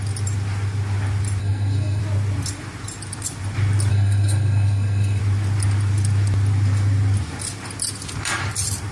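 Small clicks and clinks of a steel spoon against a stainless steel plate and the bangle rings on it as soaked sago pearls are spread, with the spreader's wrist bangles jangling, and one sharper click about eight and a half seconds in. A steady low hum runs underneath and drops out twice.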